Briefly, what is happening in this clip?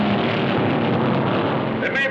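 Stock car engines running at racing speed.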